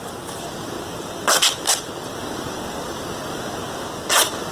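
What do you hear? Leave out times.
Denim cloth being torn by hand.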